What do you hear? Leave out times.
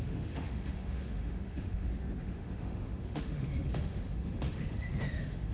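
Freight train moving on the rails: a steady low rumble with wheels clicking over rail joints, and a brief wheel squeal late on.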